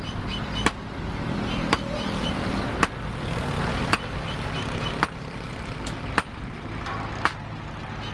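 Sledgehammer blows on a steel axe head forged from truck leaf spring, held in tongs on an anvil: sharp metal-on-metal strikes, nine in all, about one a second.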